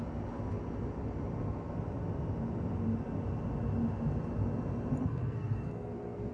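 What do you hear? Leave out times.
Steady running noise inside a third-generation ICE high-speed train: a continuous rumble of wheels on rail with rushing noise.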